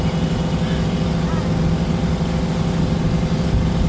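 Water bus engine running steadily with a low hum, heard on board while under way, with faint voices in the background.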